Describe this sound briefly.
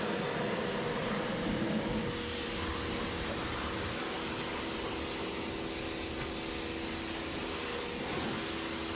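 A motor-driven machine running steadily.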